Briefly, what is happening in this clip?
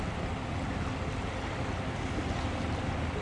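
Steady low drone of a large bulk carrier under way offshore, a constant engine hum mixed with wind and water noise.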